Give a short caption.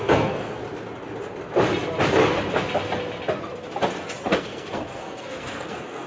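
Slow-rolling freight tank cars, their steel wheels clanking and knocking unevenly over rail joints and switchwork, over a continuous rumble.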